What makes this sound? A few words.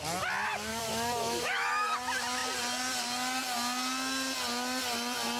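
engine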